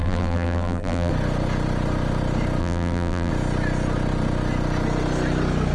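Hip-hop track played very loud through a car's single 18-inch Crescendo Contralto subwoofer, heard from outside the car, almost all deep bass. There is a short drop about half a second in, then one long held bass note.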